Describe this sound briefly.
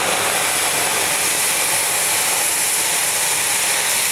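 Milk poured in a steady stream from a steel pot onto roasted rolled oats in a steel pan.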